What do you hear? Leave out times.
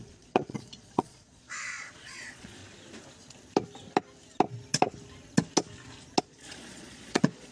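Heavy cleaver chopping goat meat on a wooden stump block: repeated sharp chops at an uneven pace, sometimes in quick runs. Crows caw now and then.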